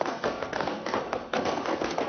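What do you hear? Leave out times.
Many rubber balloons bursting one after another under a car's tyres as it rolls over rows of them: a dense, rapid string of sharp pops.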